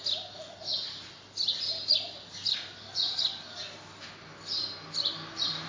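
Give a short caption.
Birds chirping.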